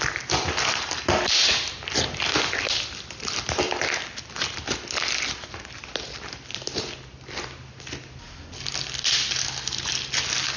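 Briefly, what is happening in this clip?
Hands squishing and pressing glossy slime mixed with foam beads, making irregular pops and crackles, with a few quieter pauses.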